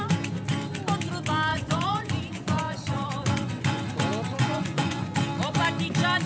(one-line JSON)
{"title": "Boulevard Jules Michelet, Toulouse, France - Antoinette Cremona play live Bella Ciao", "date": "2021-04-24 10:14:00", "description": "Bella Ciao\nAntoinette Cremona live at ST Aubin Market", "latitude": "43.60", "longitude": "1.46", "altitude": "154", "timezone": "Europe/Paris"}